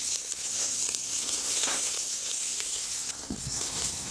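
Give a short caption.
Mutton sizzling on a wood-fired grill as it is basted with brown butter: a steady high hiss with frequent crackles from the fire and a few louder pops.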